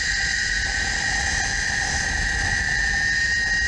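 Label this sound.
zipline trolley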